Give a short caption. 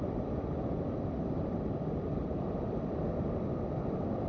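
Whitewater rapids rushing: a loud, steady, unbroken rush of river water, deepest in the low range.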